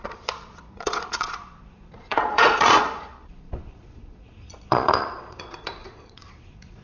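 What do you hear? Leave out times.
A raw potato being grated on a handheld plastic grater.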